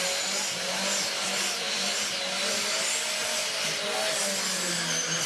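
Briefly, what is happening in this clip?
Burnout by a Plymouth Horizon with a swapped-in Dodge Neon SRT-4 2.4-litre turbocharged four-cylinder, held at high revs with a slightly wavering engine note while its drag slicks spin and squeal on the pavement.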